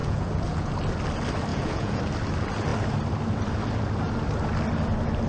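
Outboard motor of a small deck boat running steadily as it crosses choppy water, with wind on the microphone and the wash of waves.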